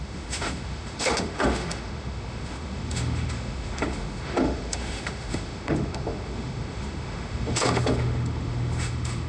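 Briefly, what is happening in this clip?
A dozen or so sharp metallic clicks and clunks at irregular intervals.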